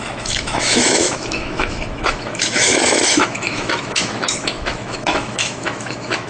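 A person eating close to the microphone: two noisy slurps, about a second and three seconds in, as stir-fried seaweed stems are drawn into the mouth, then wet chewing with many small mouth clicks.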